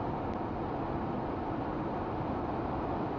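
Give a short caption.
Steady road and tyre noise heard from inside a moving car.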